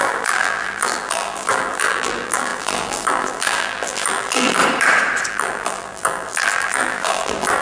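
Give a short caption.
Table tennis rally.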